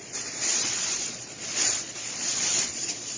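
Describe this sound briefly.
A plastic bag holding a bundle of leafy greens crinkling and rustling as it is handled close to the microphone.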